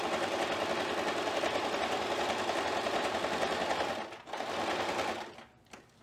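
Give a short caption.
Singer electric sewing machine running steadily while top-stitching fabric.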